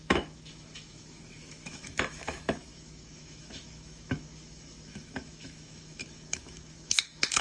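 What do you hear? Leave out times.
A glass beer mug being rubbed rim-down in cinnamon sugar on a ceramic plate, with soft gritty scraping and scattered knocks and clinks of glass on ceramic and on the table.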